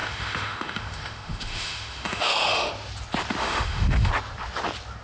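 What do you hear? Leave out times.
Footsteps crunching over dry grass, pine needles and twigs on a forest trail, with scattered light snaps and rustles.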